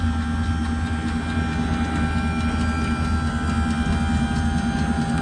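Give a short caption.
Electric TV lift motor running steadily as the lift mast lowers into the cabinet.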